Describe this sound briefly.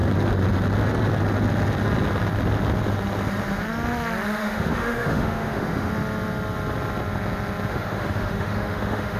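Blade 350QX quadcopter's electric motors and propellers whining in flight, heard close up from on board.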